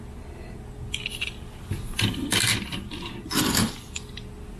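Die-cast metal Matchbox toy cars clinking and clattering as they are handled, put down and picked up on a wooden table: a few short clicks and clatters, the loudest a little over two seconds in.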